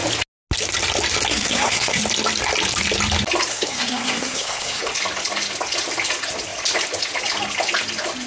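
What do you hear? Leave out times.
Rain falling, with drops pattering and splashing into puddles and dripping.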